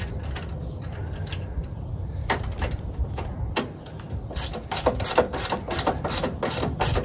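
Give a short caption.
Ratchet wrench clicking in quick, repeated strokes as the bolts holding a snow blower's handle assembly are tightened.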